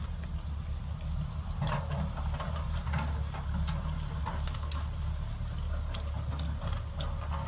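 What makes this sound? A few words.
chopsticks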